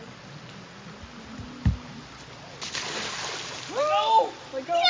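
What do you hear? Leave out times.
Steady low rush of a flowing river.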